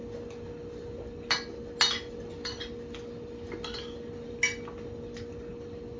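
A metal spoon clinking and scraping against a ceramic plate in about five short, sharp taps between about one and four seconds in, over a faint steady hum.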